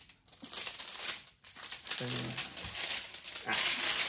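Clear plastic shrink-wrap crinkling and rustling in irregular bursts as it is handled and pulled away from a cardboard box set.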